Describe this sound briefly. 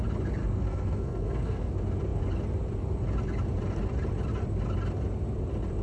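Semi truck driving at a steady highway speed: an even low engine drone mixed with tyre and road noise.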